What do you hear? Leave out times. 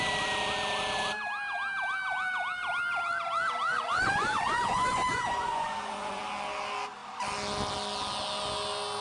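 Several fire truck sirens sounding together: wails that rise quickly and fall slowly overlap.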